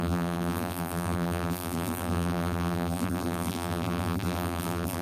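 An agitated hamster biting at its cage makes faint, irregular clicks and taps, a few each second, over a steady low hum.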